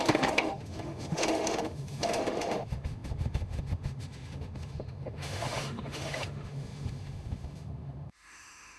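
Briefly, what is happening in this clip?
Dishes being washed in a stainless steel kitchen sink: water splashing with irregular knocks and clatter of dishes, over a steady low hum.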